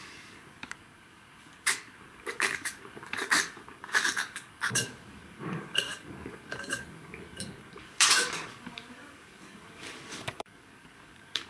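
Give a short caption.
Plastic snack packaging crinkling and being torn open, with scattered crackles.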